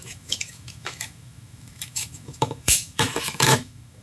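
Sharp clicks and snips of hands working a piece of craft wire, with a cluster of louder clicks about three seconds in.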